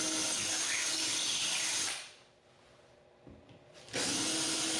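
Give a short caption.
Cordless drill boring three mounting holes into a wall.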